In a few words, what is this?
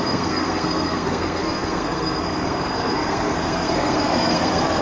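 combine harvester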